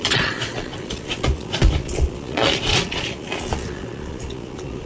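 Kitten lapping cream from a plate: a run of irregular wet licks, smacks and small clicks of its mouth at the plate's edge, busiest in the middle.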